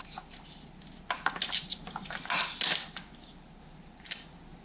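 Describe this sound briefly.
Wrench and steel bolts clinking while the engine head-mount bolts are loosened and pulled from a 2001 Yamaha YZ250 frame: irregular separate metallic clicks and clinks.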